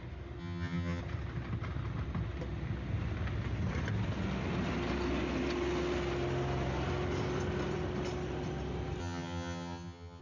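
Kioti diesel tractor with a snowblower driving past close by, the engine running with a steady whine and scattered clatter. It is loudest about halfway through and fades away near the end.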